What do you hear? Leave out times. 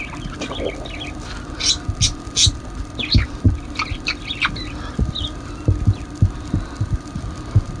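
Irregular soft thumps of a hand tapping on a towel-covered table and a caique hopping about on it during play, with clusters of short high chirps from the caique.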